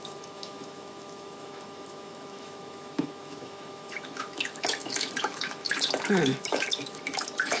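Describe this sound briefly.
Water sloshing and splashing as a small spatula stirs it in a plastic container to dissolve fresh yeast.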